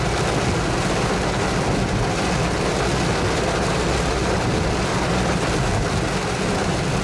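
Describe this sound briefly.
Heavy rain drumming on a car's roof and windshield, heard from inside the cabin over the steady low rumble of the moving car.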